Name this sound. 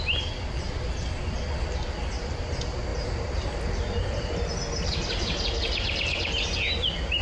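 songbird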